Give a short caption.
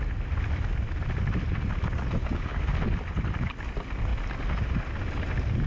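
Wind buffeting the microphone of a full-suspension mountain bike descending fast on loose gravel, with the tyres crunching and the bike rattling over the stones.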